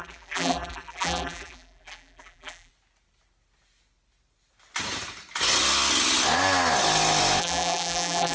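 Stihl MS170 two-stroke chainsaw being pull-started with the choke off: a few quick pulls of the starter cord, a pause, then another pull, and the engine catches about four and a half seconds in, runs for a few seconds with its speed rising and falling, and cuts out near the end. It is still burning through leftover bar-and-chain oil in the carburetor after the tank was filled with that oil.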